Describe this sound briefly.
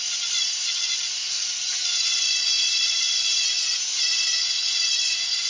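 Handheld rotary tool spinning a small sanding drum against a wooden branch piece: a steady high whine with the rasp of sanding.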